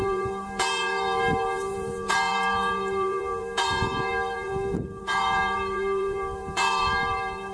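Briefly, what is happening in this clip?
Church bells of a five-bell ring tuned G3–A3–B3–C4–D4, swung electrically in the Veronese style and ringing together in a full peal.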